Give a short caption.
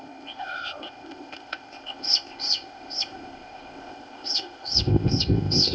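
Baby chicks peeping.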